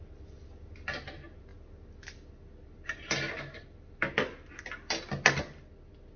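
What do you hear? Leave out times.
A Bible in a carrying cover being handled and set up on a wire book stand: scattered clicks, knocks and rustles.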